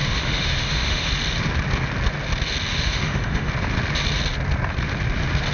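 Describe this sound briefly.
Loud, steady rush of wind in skydiving freefall, buffeting the body-mounted camera's microphone.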